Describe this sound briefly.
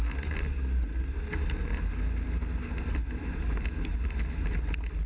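ATV engine running as the quad rides over a rough dirt trail, under a heavy low rumble of wind buffeting the microphone, with a few short knocks from bumps along the way.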